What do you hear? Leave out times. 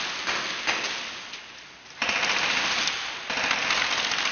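Airsoft guns firing rapid full-auto bursts, a dense fast rattle of shots.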